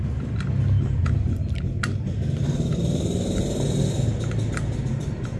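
Scattered small metal clicks and taps as a wrench works the blade bolt of a cordless mini circular saw, tightening it to lock the blade on, over a low steady hum.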